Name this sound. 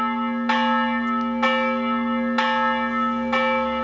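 church bell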